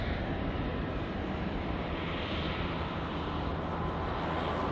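Jet engines of a Boeing 787-9 airliner at takeoff thrust as it lifts off and climbs out: a steady, deep rushing rumble, growing slightly louder near the end.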